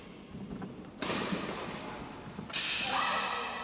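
Badminton racket strings striking a shuttlecock: two sharp smacks about a second and a half apart, the second the louder, each ringing on in the hall's echo.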